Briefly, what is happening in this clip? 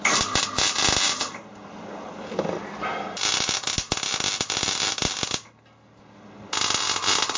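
MIG welding arc from a Clarke 160EN welder with an MB25 Euro torch, crackling and sizzling steadily as weld beads are laid.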